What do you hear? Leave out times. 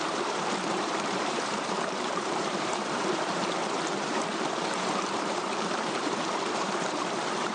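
Mountain stream rushing and splashing over boulders in small cascades, a steady even flow.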